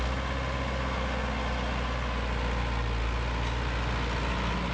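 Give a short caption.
Sonalika DI 750 tractor's diesel engine running steadily under load as it pulls a tine cultivator through ploughed soil.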